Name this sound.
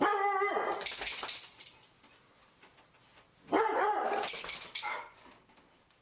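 dog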